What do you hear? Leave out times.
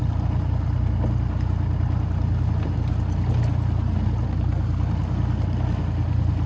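Boat motor running at a steady speed: a low, even drone with a hiss over it.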